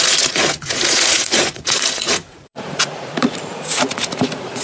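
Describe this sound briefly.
Hands squishing, stretching and poking slime in a run of short clips: a dense wet crackle and popping from kneading fluffy slime.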